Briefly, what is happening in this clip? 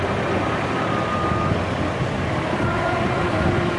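Heavy diesel trucks running.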